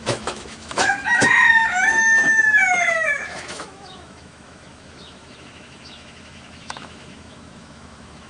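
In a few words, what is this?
rooster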